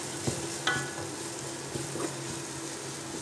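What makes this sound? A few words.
frying food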